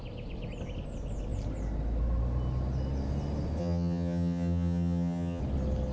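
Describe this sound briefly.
Tata SUV driving along a paved road.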